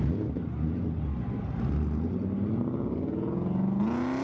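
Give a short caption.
Drift car engine, a first-generation Mazda Miata's, revving up and down over and over.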